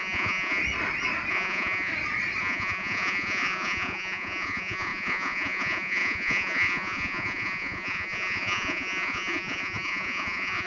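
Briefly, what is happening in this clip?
A flock of Pekin ducks quacking, many voices overlapping in a dense, steady din.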